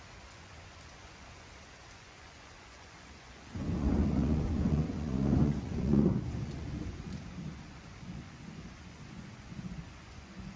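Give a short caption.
Steady rain falling on wet paving during a thunderstorm.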